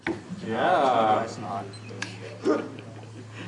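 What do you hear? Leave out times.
Spectators talking, with scattered light clicks.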